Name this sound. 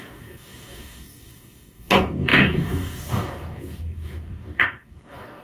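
pool balls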